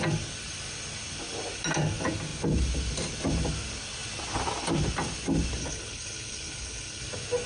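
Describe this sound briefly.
Wrench clicking and clinking in short irregular bursts as the stuck 19 mm nut is worked off a sway bar link stud, the stud held from spinning with a 5 mm Allen key.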